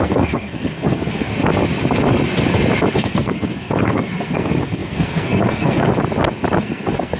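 An express passenger train's running noise heard from inside a coach by the window: wheels clacking and rattling irregularly over the track, with wind buffeting the microphone.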